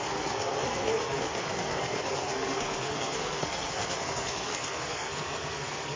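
O scale model passenger cars rolling past on their track: a steady rumble with rapid, even clicking of the wheels over the rail joints. The clicking fades as the end of the train goes by near the end.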